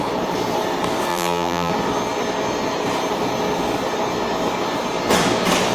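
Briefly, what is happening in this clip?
Electric heat gun blowing steadily as it heats vinyl wrap film being stretched over a car bumper.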